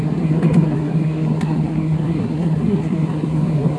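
Steady cabin noise of a jet airliner taxiing, its engines running at low taxi power with a constant low hum, heard from a window seat inside the cabin. A few faint clicks sit over it.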